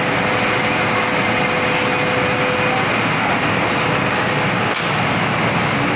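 Steady rushing noise of a commercial kitchen's ventilation, with a faint hum that stops about two and a half seconds in. A single sharp click comes about four and a half seconds in.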